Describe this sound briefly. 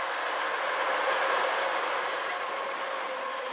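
ChS4 electric locomotive hauling a passenger train past at speed.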